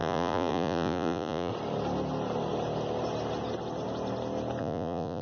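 A motor vehicle's engine running steadily, a low even hum with road or traffic noise.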